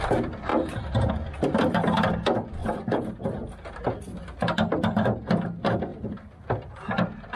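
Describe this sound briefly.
Ratcheting spanner clicking in short, irregular runs while a nut is tightened from under the bonnet, fastening a bonnet ornament.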